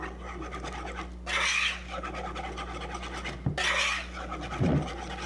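Wire whisk beating biscuit mix and milk into a batter in a mixing bowl: fast, rhythmic scraping and clicking against the bowl, with louder spells about one and a half seconds in and again at four.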